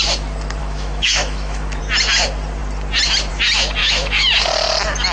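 Male satin bowerbird calling during its courtship display: a series of short calls about once a second, crowding into a denser run of calls near the end.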